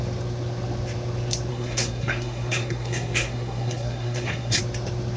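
Salt being shaken from a Morton iodized salt canister: a series of short, soft hissing rattles, roughly one every half second, over a steady low hum.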